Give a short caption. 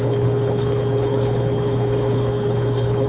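Hands squeezing and kneading a moist rice-and-fish croquette mixture in a metal bowl: faint, irregular squishing and small clicks, over a steady low electrical hum.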